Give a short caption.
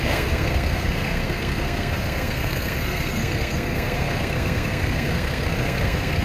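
Steady low rumble of outdoor city ambience.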